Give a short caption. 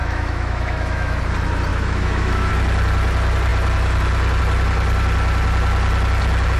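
Torpedo 45 tractor's diesel engine running steadily under load, pulling a two-furrow plough through dry ground, heard from inside the cab.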